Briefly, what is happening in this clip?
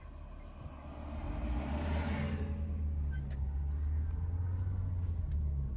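Car cabin on a highway: steady road and engine rumble as the car drives along.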